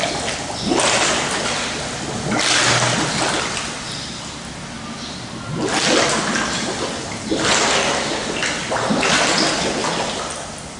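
Scuba diver's double-hose regulator releasing exhaled air bubbles, heard underwater as about five separate bubbling rushes a second or so each, with a low hiss between them.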